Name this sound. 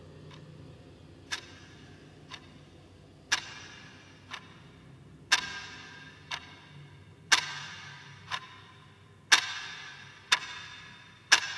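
clock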